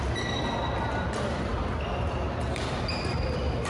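Badminton play on a wooden sports-hall floor: a scatter of sharp racket-on-shuttlecock hits and short high squeaks of court shoes, against a low hum of voices in the hall.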